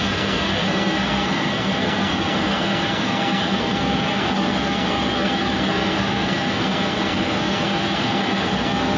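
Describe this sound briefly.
Steady aircraft turbine drone with a constant whine, holding even throughout.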